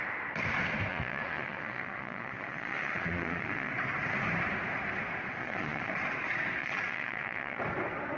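Ice hockey skate blades scraping and carving on the ice as a steady hiss, with a few sharp clacks of sticks and puck, the clearest about half a second in.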